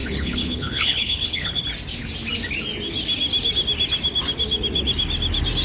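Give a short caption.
Caged songbird singing: scattered short chirps.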